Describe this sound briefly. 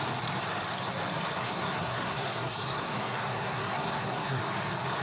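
Water pouring steadily from a tilted steel bowl into a steel pot: the clear water that has risen above settled, ground wheat milk being drained off, leaving the thick wheat milk behind.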